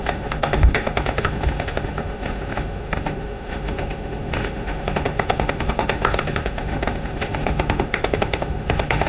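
Typing on a computer keyboard: quick runs of key clicks with short pauses between them, over a steady faint hum.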